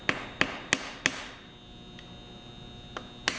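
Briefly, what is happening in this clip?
Hammer tapping a screwdriver set against a stuck valve guide in a Ford Model A four-cylinder flathead engine block: three bursts of about four sharp metallic taps each. The guide does not budge.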